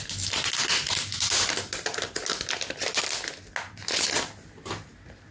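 Clear plastic cellophane packaging crinkling as it is handled and opened, in a dense run of crackles with the loudest crinkle just before four seconds in, then dying away. Sheets of thin washi sticker paper rustle along with it.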